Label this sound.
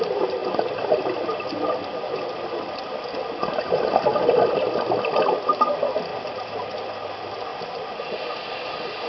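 scuba bubbles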